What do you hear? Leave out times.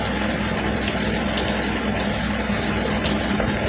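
A steady low hum runs throughout, with a few short soft knocks.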